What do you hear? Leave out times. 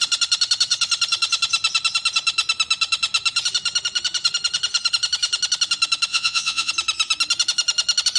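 Oriental dollarbird (tengkek buto) giving its long, unbroken rapid chattering cackle.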